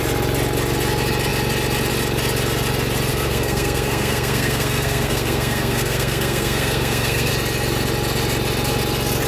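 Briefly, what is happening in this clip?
John Deere 112 garden tractor's single-cylinder engine running steadily under load while driving a rear-mounted tiller through dry, stony soil. The engine note shifts slightly a couple of times as the load changes.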